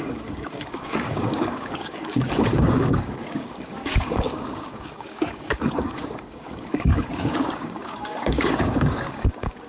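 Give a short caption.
Kayak paddling: a double-bladed paddle dipping and splashing in calm water in irregular strokes, with scattered sharp knocks.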